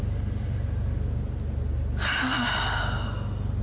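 A sigh: one breathy exhale of about a second, a little past halfway, over a steady low hum.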